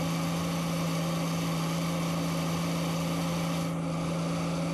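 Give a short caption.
Diesel engine of a Case earthmoving machine running steadily at one constant pitch, heard up close from the operator's seat.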